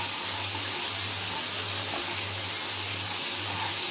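Onion, capsicum and tomato masala sizzling in a non-stick kadai as a spatula stirs it, frying the just-added chilli powder.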